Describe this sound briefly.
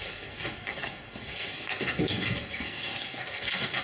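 Sheets of paper rustling and crinkling as forms are handed out and taken, with scattered small clicks and knocks of handling in a classroom.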